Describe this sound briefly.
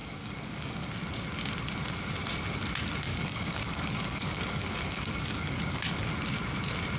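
Wood campfire burning.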